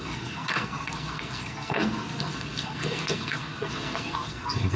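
Wet rubbing and handling of raw fish being coated in a turmeric-and-salt paste in a stone mortar. A few light taps and clicks come at irregular moments as the fish are turned and set down.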